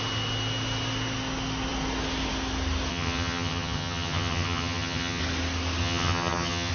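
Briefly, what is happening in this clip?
Pressure washer running steadily: a low motor hum under the hiss of the water jet rinsing soap off a car's paint and windshield.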